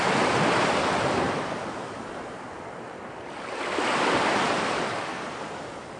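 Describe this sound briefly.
Small waves breaking and washing up on a sandy beach.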